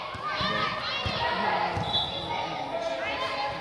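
Children calling and shouting in a large indoor sports hall, with footballs being kicked and thudding on the artificial turf every so often.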